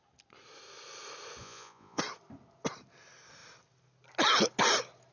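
Harsh coughing: a few short coughs, then two loud coughs in quick succession about four and a half seconds in.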